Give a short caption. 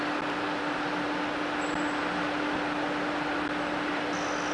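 Alco RS-3 diesel locomotive running steadily as it approaches hauling a passenger train: an even engine drone with a constant hum.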